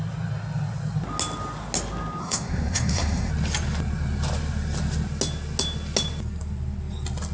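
Metal hammer driving steel tent pegs: two groups of three sharp, ringing strikes, about half a second apart.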